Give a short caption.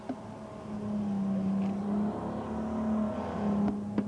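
Jet boat engine running at a fairly steady pitch, with small rises and dips as the boat works through a slalom course.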